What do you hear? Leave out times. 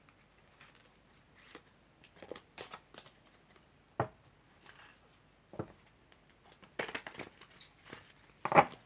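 A deck of oracle cards being gathered up and shuffled by hand: irregular soft rustles, slides and light taps of card on card.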